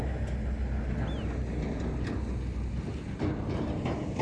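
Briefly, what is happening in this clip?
Dump truck driving past on a dirt road.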